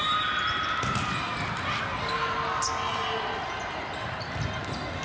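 Indoor volleyball rally in a large, echoing hall: one sharp ball strike about three seconds in, short sneaker squeaks on the court, and a background murmur of spectators and play on neighbouring courts.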